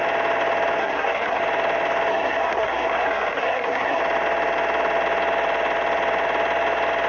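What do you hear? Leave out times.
Steady whir and hum of a home-movie projector running: an even mechanical noise with a constant tone through it, unchanged throughout.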